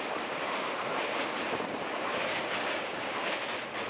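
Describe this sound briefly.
Indian Railways passenger coach running at speed over a steel truss bridge, heard from the open coach doorway: a steady loud rumble of wheels on rails with sharp clicks as the wheels cross rail joints.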